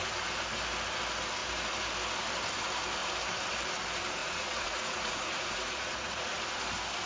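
Strips of gyros meat with onions and garlic sizzling steadily in a hot frying pan.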